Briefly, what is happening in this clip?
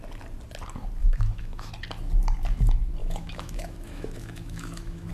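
A dog chewing a mouthful of flaky pastry.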